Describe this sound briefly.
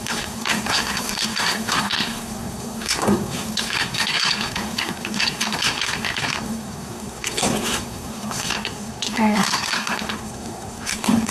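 Spoon stirring lumps of rock sugar in a pot of heating water.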